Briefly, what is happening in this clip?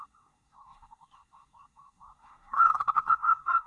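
Zebra dove (perkutut) singing: repeated loud bursts of rapid staccato cooing notes, each ending in a lower falling coo, with softer trilled coos between the bursts.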